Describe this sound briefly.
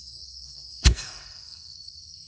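A CZ 457 MTR .22 LR rimfire rifle firing Eley Contact rounds one at a time: about ten sharp cracks.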